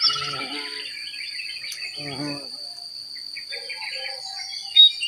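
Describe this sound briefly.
Wild songbirds singing in bouts of quick chirping and twittering phrases, with short pauses between bouts. Under them runs a steady, high-pitched insect drone.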